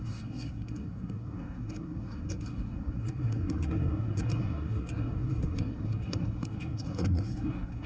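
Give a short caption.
Small metal carving chisel scraping and cutting into a wooden block, a run of light scratchy clicks as wood is shaved out to hollow a wooden mould.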